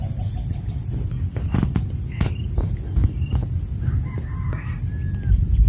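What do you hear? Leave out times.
A steady, high-pitched chorus of insects, crickets among them, with scattered sharp clicks.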